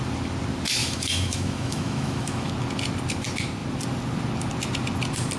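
Metal airsoft cartridge shells clicking as they are pressed one by one into a Marushin Glock 21 magazine. The clicks come at an uneven pace, the sharpest about half a second in, over a steady low hum.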